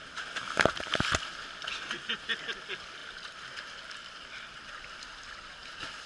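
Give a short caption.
Steady rush and slosh of water.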